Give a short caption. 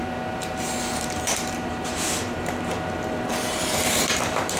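A utility knife slicing and scraping along a sheet of vulcanized stamp rubber on a work table.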